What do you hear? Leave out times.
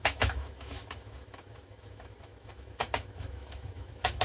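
Irregular sharp clicks and knocks of laptop parts being handled and fitted together during reassembly, in two clusters.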